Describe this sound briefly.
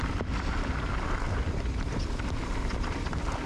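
Mountain bike descending a dirt and gravel trail: knobby tyres rolling and crunching, the bike rattling, and wind buffeting the camera microphone.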